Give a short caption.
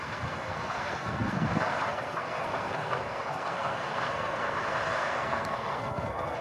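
Case IH Axial-Flow 8230 combine harvester running steadily as it cuts and threshes wheat, with wind buffeting the microphone a few times.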